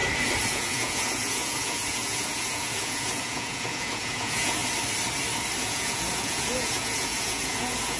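Band sawmill blade cutting through a jackfruit-wood beam: a steady, high-pitched cutting noise that holds level throughout.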